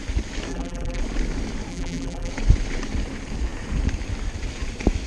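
2014 Trance Advanced SX mountain bike riding over a dirt trail: a steady rumble of tyres on dirt with wind on the microphone, broken by a few sharp knocks and rattles from the bike, the loudest about two and a half seconds in.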